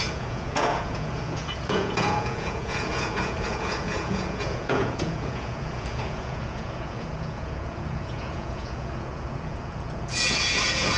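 Dishes clattering in a commercial dish room over a steady rushing din of water and machinery. A louder hiss comes in near the end.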